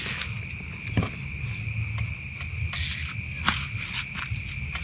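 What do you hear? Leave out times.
Crickets trilling steadily as one high, unbroken tone over a constant low rumble. A few sharp clicks and several short hissing bursts come and go.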